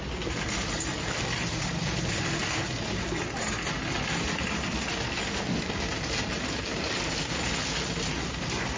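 Metal shopping cart rolling across a concrete floor, its wire basket and wheels rattling and clicking steadily.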